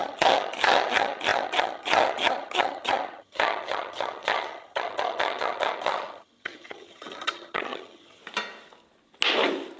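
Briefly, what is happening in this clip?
A kitchen knife chopping onion on a wooden cutting board: a few separate cuts.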